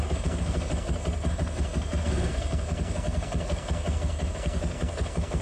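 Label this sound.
motorcycle engine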